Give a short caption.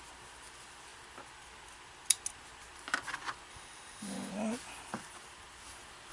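Small thread snips clipping sewing threads.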